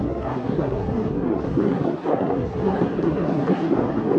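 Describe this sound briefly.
Wind rushing over a phone microphone carried down a snowy slope, mixed with the scrape of snow under a moving snowboard.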